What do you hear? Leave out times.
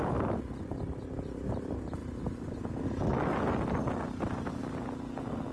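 Wind rushing over the microphone on a moving motorbike, with the bike's engine running steadily underneath.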